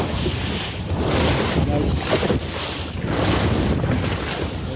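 Wind buffeting the microphone on a fishing boat at sea, over a steady low drone from the boat and the sea washing against the hull.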